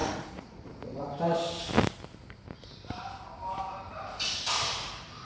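Handling noise from a recurve bow and arrows, with one sharp snap about one and a half seconds in, the kind a bowstring release or an arrow strike makes, and faint voices in between.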